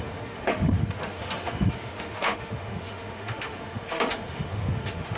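Steel pliers clicking and knocking against a rusted, stuck nut and the steel stove frame as it is gripped and twisted: about five sharp clicks spread over a steady background noise.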